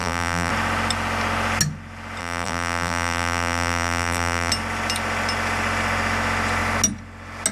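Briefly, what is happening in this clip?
A small portable generator engine running steadily, with occasional metal clinks from parts being handled.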